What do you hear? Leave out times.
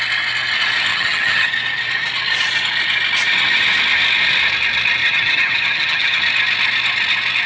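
Model diesel locomotives pulling freight cars around a layout: a steady mechanical whir and clatter of motors and wheels on track over a low hum.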